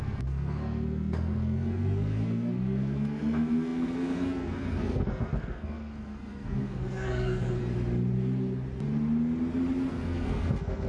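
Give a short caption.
Porsche 911 Turbo S twin-turbocharged flat-six pulling through city streets, heard from the open cockpit with the top down.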